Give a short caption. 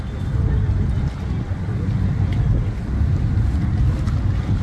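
Wind buffeting the microphone, a gusty low rumble, over the wash of lake water at the shore.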